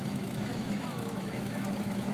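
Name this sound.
race car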